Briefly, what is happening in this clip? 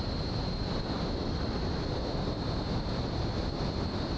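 Freefall wind rushing over a camera's microphone.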